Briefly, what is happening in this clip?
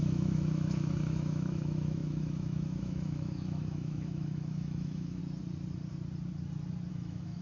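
A motor vehicle engine passing by.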